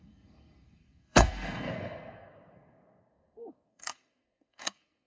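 A single pump-action shotgun blast firing double-aught buckshot, with a rolling echo that fades over about a second and a half. About three seconds later come two sharp clacks, the pump being worked to chamber the next shell.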